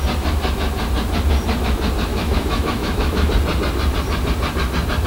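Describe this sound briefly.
Steam locomotive working hard as it approaches, its chimney exhaust beating in a fast, even rhythm that grows slowly louder, over a steady low rumble.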